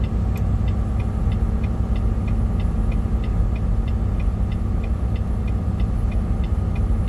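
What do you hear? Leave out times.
Steady engine and road rumble inside a semi-truck cab driving on a snowy highway, with a fast, even light ticking running over it.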